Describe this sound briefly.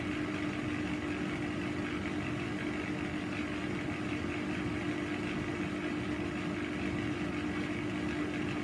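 Bendix 7148 washing machine running with a steady motor hum, one constant tone over an even mechanical noise, without a break or change in speed.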